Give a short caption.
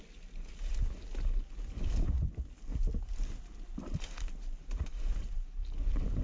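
A hunter moving on foot through brush, with irregular crackling and rustling steps and heavy low rumble from wind or handling on a body-worn microphone.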